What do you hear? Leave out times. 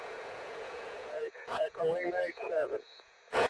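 FM amateur-satellite downlink through the transceiver's speaker: short, garbled bursts of several operators' voices, with hiss from a weak signal in between. During one transmission a steady whistle tone sits under the voices.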